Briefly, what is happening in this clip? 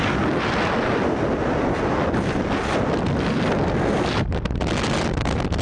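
Loud, steady wind rush over a wrist-mounted camera's microphone during a tandem skydive freefall.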